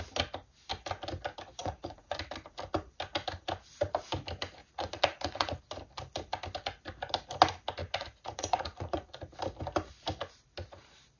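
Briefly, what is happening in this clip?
Typing on a computer keyboard.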